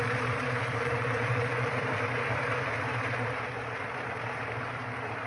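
Kadıoğlu CKS90160D walnut hulling machine running with a steady low hum under a noisy hiss as green walnuts are tipped into its drum. The sound drops a little about three and a half seconds in.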